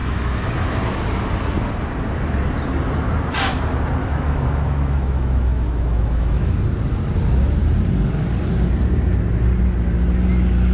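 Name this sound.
traffic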